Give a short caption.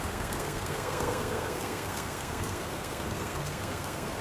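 Steady rain falling.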